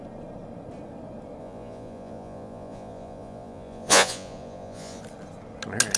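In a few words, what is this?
air rifle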